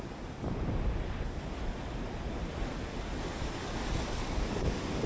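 Ocean surf washing in, with wind buffeting the microphone; the rush grows louder about half a second in.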